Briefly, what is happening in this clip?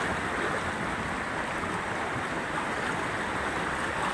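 River water rushing steadily: an even, unbroken sound of flowing water.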